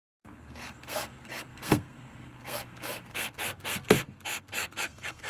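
Cordless drill-driver driving small screws through a metal plaque into a pine picnic-table rail: a string of short scraping clicks, two or three a second, with two louder ones. It opens with a brief loud burst that cuts off sharply.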